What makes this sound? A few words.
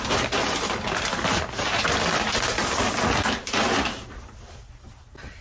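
plastic bag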